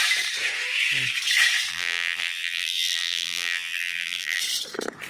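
Dry grain poured out of a plastic tub and stirred through by hand: a rattling hiss that swells three times, then dies away after about five seconds.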